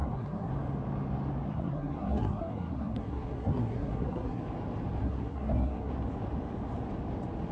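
Steady road noise inside a moving car at highway speed: a low rumble of tyres and engine, with a faint hum in the first few seconds and a few brief bumps.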